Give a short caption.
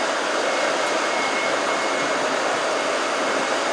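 Container wagons of a freight train rolling past at speed, wheels clattering over rail joints with some squeal.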